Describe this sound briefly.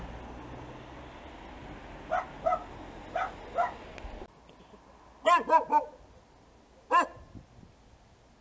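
A dog barking repeatedly at a passer-by from behind a gate, in runs of two to five barks with short pauses, over a low background rumble.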